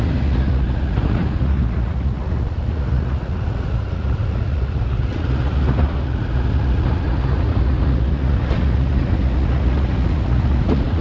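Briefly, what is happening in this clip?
Wind buffeting the microphone of a camera mounted on a moving Honda XRV 750 Africa Twin motorcycle, over the steady low rumble of its V-twin engine.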